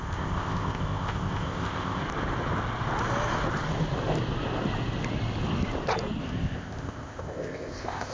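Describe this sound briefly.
Airflow buffeting the microphone of a camera carried on a paraglider in flight.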